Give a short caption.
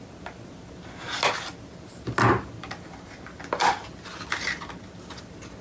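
Small blind-box pin packaging being handled and opened by hand.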